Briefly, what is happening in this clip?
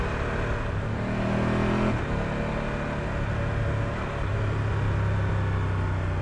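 Triumph Tiger 1200 Rally Pro's inline three-cylinder engine heard from on board while riding, its revs rising and falling through the bends.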